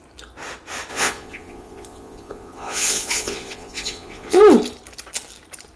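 A person slurping and chewing saucy stir-fried ramen noodles close to the microphone, with wet slurps and mouth clicks. About four seconds in comes a loud "mmm" of enjoyment that falls in pitch.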